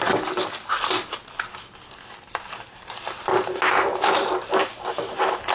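Unboxing handling noise: a cardboard packing insert being pulled out and handled, with scattered light clicks and clinks of small hard parts. The clicks are busiest about three and a half to four and a half seconds in.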